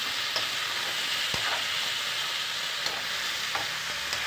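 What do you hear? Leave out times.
Chicken pieces and garlic sizzling in hot oil in a wok, with a spatula scraping and knocking against the pan as they are stirred. The sizzle is steady.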